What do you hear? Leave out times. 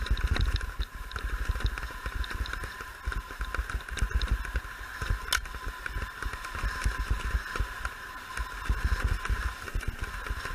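Mountain bike riding fast down a dirt forest trail, heard from a camera on the bike or rider: a continuous, uneven low rumble of wind buffeting and the bike jolting over the ground, with a steady high buzz throughout and a couple of sharp clicks.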